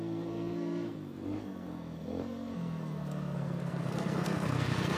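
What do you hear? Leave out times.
A motor vehicle engine drawing nearer.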